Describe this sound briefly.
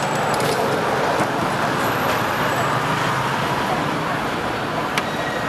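Steady street traffic noise, with a few sharp clicks or taps scattered through it.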